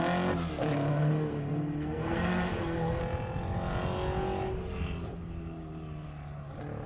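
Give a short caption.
Series 1 Lotus Seven's engine accelerating hard and easing off again and again as the car threads between autocross cones.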